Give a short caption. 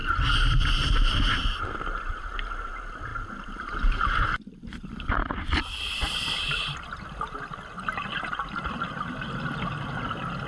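Scuba diver breathing through a regulator underwater.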